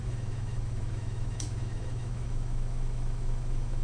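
Steady low hum of room tone, with a single short mouse click about one and a half seconds in.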